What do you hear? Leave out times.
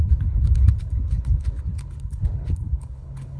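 A horse's hoofbeats on soft sand arena footing, irregular and muffled, under a low rumble.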